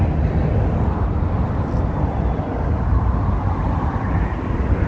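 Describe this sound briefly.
Steady rumble of a motor vehicle's engine.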